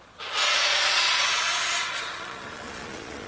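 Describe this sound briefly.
Metal livestock gate clanking and rattling as its latch is worked and it is swung open, with goats bleating and a Polaris side-by-side UTV's engine running low underneath.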